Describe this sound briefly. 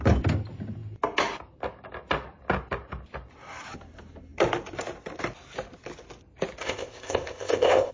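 Irregular clicks, taps and thunks of clear plastic food containers, lids and fridge bins being handled as produce is set into them.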